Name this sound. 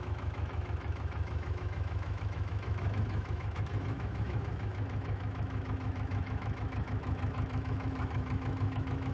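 tractor engine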